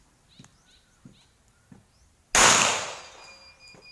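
A single pistol shot from a Rock Island Armory 1911, sudden and loud, about two and a half seconds in, with a short echo dying away over about a second.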